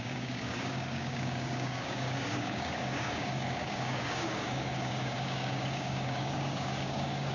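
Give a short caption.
Monster truck engines running and revving, the pitch rising and falling.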